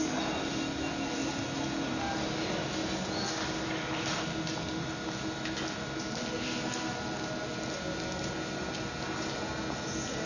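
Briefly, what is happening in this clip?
Steady hum of an indoor arena with a faint murmur of distant voices and a few soft, scattered knocks.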